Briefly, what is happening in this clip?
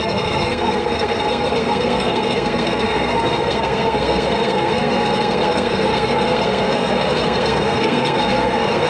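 Vintage NF industrial ceiling fan running on high speed on a solid-state speed control: a steady motor hum and whir of the blades.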